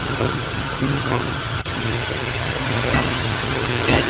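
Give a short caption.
Batter-coated quail eggs deep-frying in a pan of hot oil, a steady sizzle, with tongs clicking and tapping several times against the pan and a stainless steel colander as fried pieces are lifted out.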